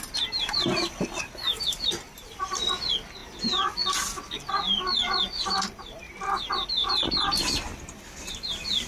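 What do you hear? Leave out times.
Chickens clucking and birds chirping in quick repeated series, with scattered sharp clicks now and then.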